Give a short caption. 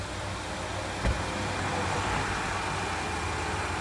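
Outdoor road traffic.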